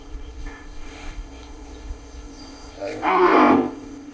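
Young calf mooing once, a short call that rises and falls in pitch, about three seconds in.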